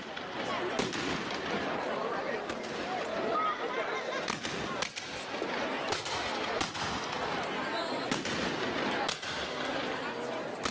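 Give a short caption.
Shotguns firing repeatedly at a hanging rag-doll effigy: dozens of sharp blasts at irregular intervals, sometimes two or three in quick succession, over the steady chatter of a large crowd.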